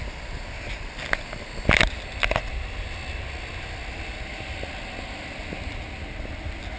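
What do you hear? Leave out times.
A few scattered short knocks and clicks.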